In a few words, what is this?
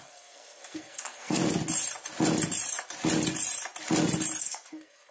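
chainsaw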